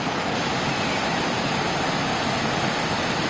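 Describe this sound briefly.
Waterfall cascading over rock ledges.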